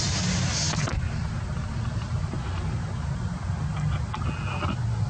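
Steady low rumble of a running engine, with a few sharp clicks about half a second in and another past the middle.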